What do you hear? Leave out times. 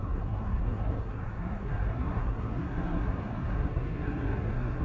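Honda NS250R's two-stroke V-twin engine pulling under load, its pitch climbing slowly as the bike gathers speed, over heavy wind rush on the microphone.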